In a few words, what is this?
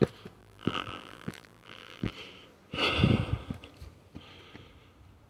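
breathing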